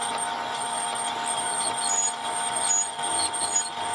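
South Bend 14½-inch lathe running, its cutting tool taking a pass on a spinning mild steel plate: a steady machine drone with a thin high whine that comes and goes.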